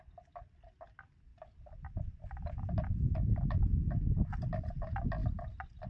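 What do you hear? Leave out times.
Water buffalo grazing: a rapid, uneven run of crisp tearing and crunching clicks as it crops and chews grass.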